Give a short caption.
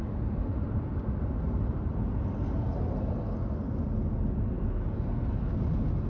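Road noise inside a moving car's cabin: a steady low rumble of tyres and engine.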